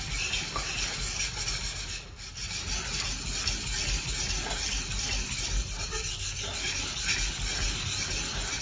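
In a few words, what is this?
knife sharpening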